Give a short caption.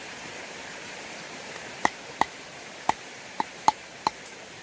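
Knife chopping raw chicken feet on a round wooden chopping board.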